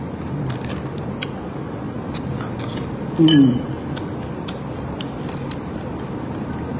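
Eating at a table: a metal spoon clicking and clinking against a ceramic bowl and plastic food bags crinkling, a scatter of small sharp ticks. About three seconds in there is one short vocal sound that falls in pitch.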